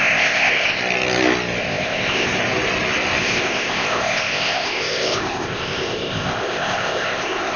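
Car and motorcycle engines running hard as they circle the vertical wall of a well-of-death drum: a loud, steady drone whose pitch wavers a little.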